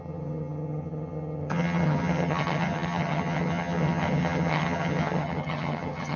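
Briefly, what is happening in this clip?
Chrysler 318 industrial V8 of a 1975 White 5542 combine cold-starting at about freezing.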